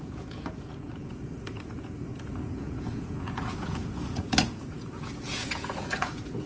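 Paper pages of a spiral-bound notebook being leafed through by hand: soft rustles and small clicks, with one sharper tap about two-thirds of the way in.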